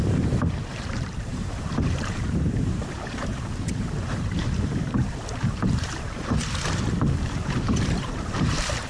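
A plastic pedal kayak crossing ferry-wake swells: short slaps and knocks of water against the hull come every second or less, more often in the second half. Steady wind noise on the microphone runs beneath.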